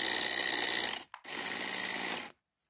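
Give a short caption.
Small electric motor and plastic gears of a toy-grade RC car whirring with a steady whine in about six short bursts as the throttle is pressed and released, the wheels spinning freely off the ground. It runs on fresh batteries.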